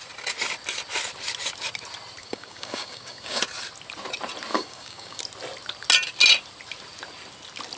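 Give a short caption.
Water splashing and trickling in irregular bursts, as if being scooped or sloshed by hand.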